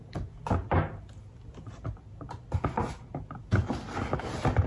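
A stiff paper shopping bag being handled and rustled as a boxed item is pulled out of it: a series of knocks and crinkles, with a sharp knock about a second in and a longer stretch of paper rustling near the end.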